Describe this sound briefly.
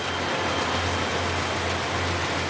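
Diesel freight locomotives approaching and sounding their air horn.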